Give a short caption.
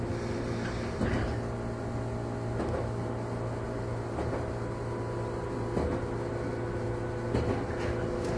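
Interior running sound of a JR 115 series electric motor car (KuMoHa 115): a steady hum of fixed-pitch tones.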